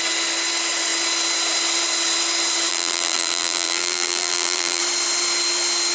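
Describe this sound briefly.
Porter-Cable cordless drill running steadily with a metal bristle brush in its chuck, scrubbing out the eye of a steel axe head. A steady motor whine sits over the scratchy hiss of the bristles on the steel, and its pitch shifts slightly a few times.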